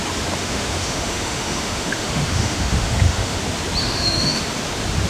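Woodland ambience: a steady outdoor hush with faint short high chirps, and one short bird whistle that rises then holds, a little past three and a half seconds in. Low rumbles from the camera being moved run under it.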